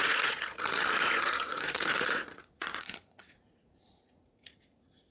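Hollow plastic capsules clattering and rattling against each other and the bowl as a hand stirs through them for about two and a half seconds. Then come a few sharp clicks as one capsule is pulled open.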